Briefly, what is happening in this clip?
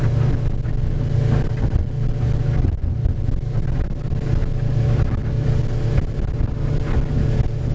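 Boat engine running steadily at cruising speed, heard from inside the pilothouse cabin while underway.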